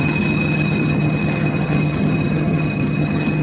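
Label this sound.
freight train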